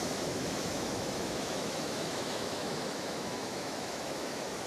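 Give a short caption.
Sea surf: waves breaking offshore and foam washing up over a sandy beach, a continuous rush that swells louder and eases off.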